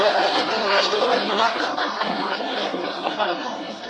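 Studio audience reacting, many voices laughing and chattering at once. It fades toward the end.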